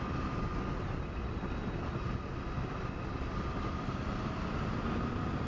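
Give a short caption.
Triumph Tiger 1050's three-cylinder engine running at road speed under heavy, steady wind rush over the microphone, its note rising now and then as the throttle opens.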